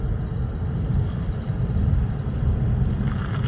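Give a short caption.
Low, steady rumble of a classic Plymouth 'Cuda's V8 engine as the car rolls forward at low speed.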